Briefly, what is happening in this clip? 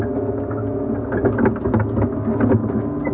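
JNR 115 series 1000-subseries electric train heard from inside a motor car at speed: the MT54 traction motors hum at a steady pitch over a low rumble of the running gear, with scattered clicks from the wheels on the rails.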